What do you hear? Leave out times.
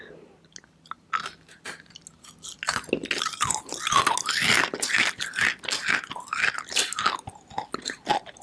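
Dry chunks of edible clay being bitten and chewed close to the microphone: runs of crisp, sharp crunches with a couple of short pauses.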